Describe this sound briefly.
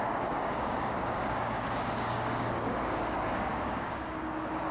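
Steady road traffic noise from heavy lorries and cars passing on a dual carriageway: a continuous rush of tyres on tarmac mixed with diesel truck engines, swelling and easing a little as vehicles go by.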